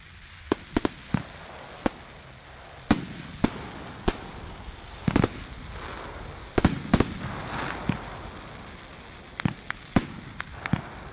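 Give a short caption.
Ground-launched fireworks going off.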